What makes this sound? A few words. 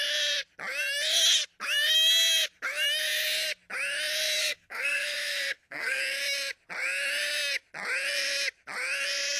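pig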